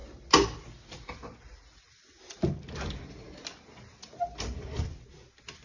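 A string of knocks and clacks from a white bifold closet door being handled and pulled open, the loudest about half a second in.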